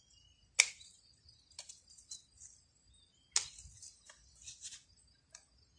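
Bonsai pruning scissors snipping twigs: two sharp snips, about half a second in and about three and a half seconds in, with a few fainter clicks of the blades in between.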